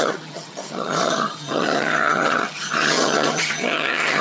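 Presa Canario puppies growling in a string of short bursts as they play-wrestle, getting louder toward the end.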